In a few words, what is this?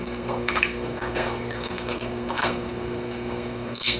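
adhesive backing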